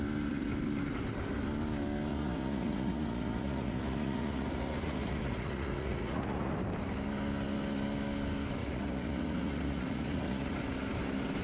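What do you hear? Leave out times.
Honda CR250R two-stroke single-cylinder dirt bike engine running hard under way.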